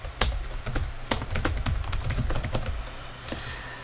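Typing on a computer keyboard: a quick, irregular run of key clicks as a line of code is entered.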